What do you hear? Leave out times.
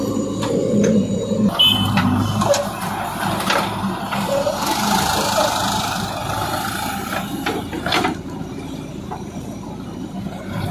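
JCB backhoe loader's diesel engine running under load as the hydraulic arm works the bucket, dumping soil and digging into a heap of earth and stones. Several sharp knocks of the bucket and soil come through.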